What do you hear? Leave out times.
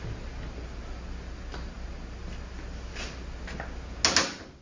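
A few light clicks and knocks of parts and hand tools being handled on a steel workbench over a steady low hum.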